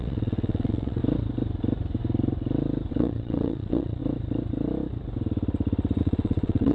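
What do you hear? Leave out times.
Dirt bike engine running as it is ridden over a rough trail, the throttle opening and closing, with knocks and clatter from the bumps.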